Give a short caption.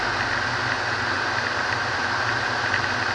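Robin DR400 light aircraft's piston engine and propeller running steadily in flight, heard inside the cockpit as a constant drone.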